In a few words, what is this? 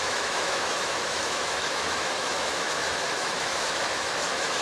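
background noise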